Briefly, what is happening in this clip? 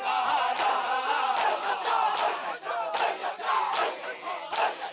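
Matam: a crowd of mourners beating their chests in unison with open palms.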